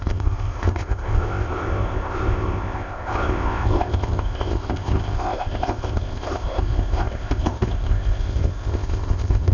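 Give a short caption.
Radio-controlled car driving over bumpy dirt and grass, heard from a camera mounted on the car: a constant deep rumble with rapid rattles and knocks from the chassis bouncing over rough ground.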